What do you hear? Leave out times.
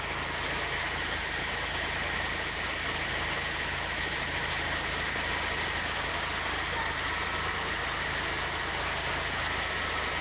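Engine of a power-washing rig running steadily.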